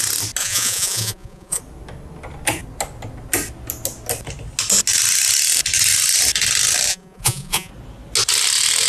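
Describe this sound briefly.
Small magnetic balls clicking and rattling against each other as strands of them are laid and snapped onto a structure built of the balls.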